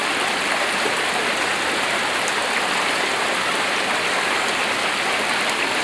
Chem. de la Préhistoire, Sauveterre-la-Lémance, France - La Lémance River
Tech Note : SP-TFB-2 binaural microphones → Sony PCM-M10, listen with headphones.
Nouvelle-Aquitaine, France métropolitaine, France, 24 August 2022, 15:24